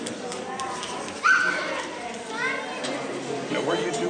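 Children playing and calling out in a large hall over steady background chatter, with one sudden high-pitched child's shout about one and a half seconds in.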